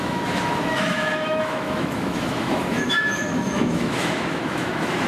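NYC Subway garbage work train (Budd R32 cars hauling R58 garbage flatcars) rolling along a station track with a steady running noise, and brief high metallic squeals about one and three seconds in.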